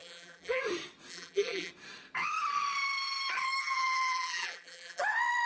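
A high-pitched voice screaming in long held cries, three of them, each falling in pitch as it breaks off. Short lower yelps come between the first two.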